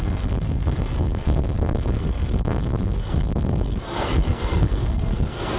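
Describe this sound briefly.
Heavy wind buffeting the microphone over the rush of sea water churning between two ships running close alongside.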